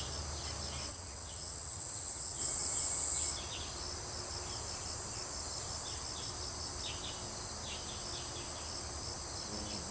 組合屋生態池, 埔里鎮桃米里 - Birds singing
Birds singing, Traffic Sound, Ecological pool
Zoom H2n MS+XY
Puli Township, 桃米巷16號, 13 August 2015